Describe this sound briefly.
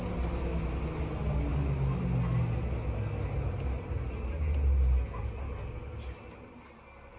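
Cummins ISC diesel engine of a 2001 Nova LFS city bus running under load with a low rumble, heard from inside the bus.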